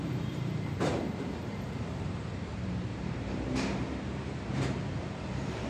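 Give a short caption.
Steady low mechanical hum, like a nearby engine running, with four sharp metallic clinks as hand tools work on the exposed rocker arms of an Isuzu 6WF1 diesel's cylinder head.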